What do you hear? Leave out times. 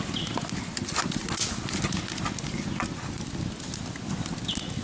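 Small kindling campfire crackling in a steel fire ring: irregular sharp snaps and pops over a low steady rush.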